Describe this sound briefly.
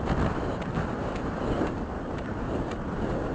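Wind rushing over the microphone of a horse-mounted camera as the horse gallops a cross-country course, with its hoofbeats thudding underneath.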